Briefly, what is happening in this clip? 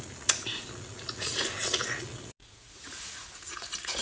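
Close-up eating sounds of a person biting and chewing a whole cooked octopus: wet mouth sounds and short sharp bites.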